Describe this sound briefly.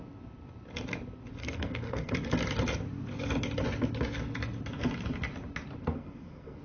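A metal pick tapping and scratching on the glass pieces of a mosaic, working excess grout off the glass.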